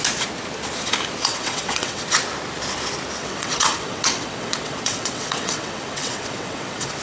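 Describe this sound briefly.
Tissue foil origami paper crackling and rustling as it is folded and creased by hand.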